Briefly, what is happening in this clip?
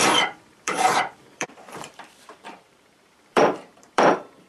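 Hand hacksaw cutting through flat steel held in a bench vise.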